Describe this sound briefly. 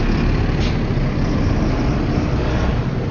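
City buses pulling away and driving past one after another, their engines making a steady low rumble.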